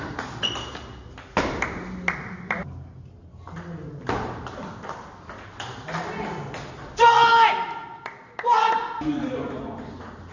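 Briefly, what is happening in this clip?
Table tennis rally: the ball clicking off bats and table in quick exchanges.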